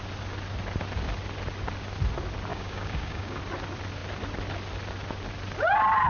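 Steady hiss and low hum of an old optical film soundtrack, with a few faint thuds of a scuffle. Near the end a person's loud scream breaks in suddenly, its pitch wavering.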